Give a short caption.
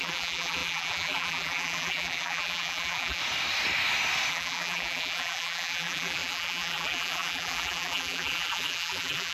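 Airbus A320-family airliner's turbofan engines at taxi power: a steady jet whine over a low rumble.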